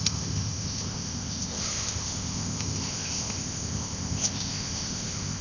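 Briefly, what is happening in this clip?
Steady low engine hum with no change in speed, under a faint high hiss and a few light clicks.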